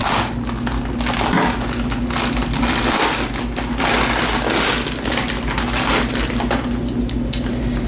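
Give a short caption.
Clear plastic wrapping crinkling and rustling in irregular crackles as it is worked off a small plush toy by hand, over a steady low hum.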